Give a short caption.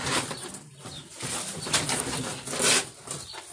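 Cardboard box and plastic wrapping rustling and scraping as they are pulled off and handled around a new washing machine.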